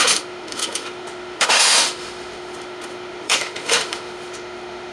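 Hard metal-on-metal clicks and clinks as a pancake die, its plates and a freshly cut brass piece are handled and set down on a steel plate: a click, a longer scraping rattle about two seconds in, then two sharp clinks. A faint steady hum runs underneath.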